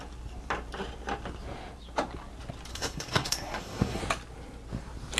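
Irregular small plastic clicks and scrapes as a RAMesses 2 MB chip RAM board is pushed into place over the Agnus chip on an Amiga 500 motherboard.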